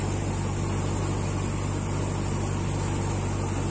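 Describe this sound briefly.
Multicrop thresher running steadily, a constant low machine hum with a steady high hiss over it, unchanged throughout.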